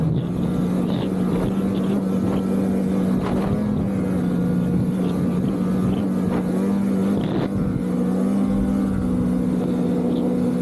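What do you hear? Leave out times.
Polaris 850 Assault snowmobile's two-stroke twin engine running at a steady pitch under way.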